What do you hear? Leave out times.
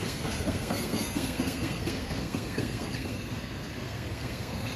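CSX double-stack intermodal freight train rolling past: a steady, loud rumble of well-car wheels on the rails, with a scattering of faint clicks.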